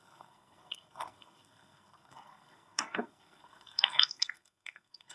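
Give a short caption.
Hot oil crackling with scattered pops around pastry pocket snacks deep-frying until light golden.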